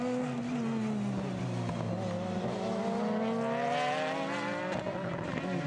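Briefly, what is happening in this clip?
Racing car engine at high revs on a circuit.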